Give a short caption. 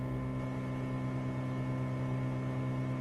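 Steady electrical hum: one strong low tone with many fainter steady tones stacked above it, unchanging throughout, with no other sounds.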